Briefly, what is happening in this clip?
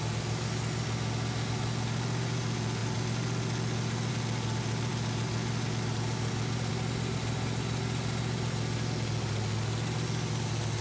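Freshly built Chevrolet 350 small-block V8 with a solid-lifter cam running steadily on an engine stand, out through headers into mufflers.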